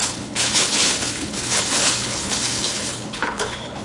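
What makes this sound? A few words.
plastic bag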